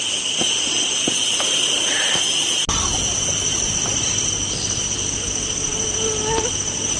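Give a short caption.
Tropical rainforest insect chorus: steady, high-pitched droning and trilling from insects at several pitches at once, the mix shifting slightly a few times.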